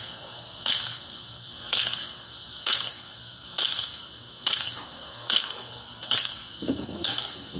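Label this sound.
airsoft pistol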